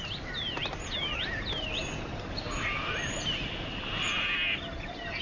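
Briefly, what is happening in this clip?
Birds calling over a faint steady background.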